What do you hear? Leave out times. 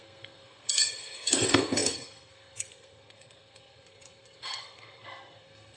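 Steel wood drill bits clinking against each other and against a hard surface as they are handled.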